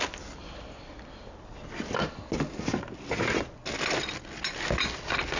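Loose metal bolts clinking and rattling inside a plastic bag, with the bag crinkling, as boxed motor parts are handled. The clicks come in a quick irregular run starting about two seconds in.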